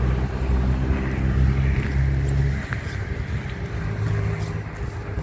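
A car engine idling with a steady low hum, which drops in level about halfway through.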